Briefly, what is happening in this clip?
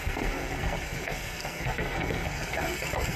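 Dense, irregular underwater clicking and crackling from Dungeness crabs' shells and legs scraping against one another and against the wire trap as they crowd the bait bag.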